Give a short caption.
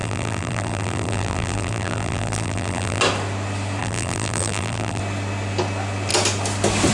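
Folding aluminium-framed solar panel being pulled out of its fabric carry bag.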